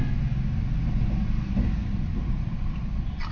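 Steady low rumble of background noise, with a single sharp tap about three and a half seconds in.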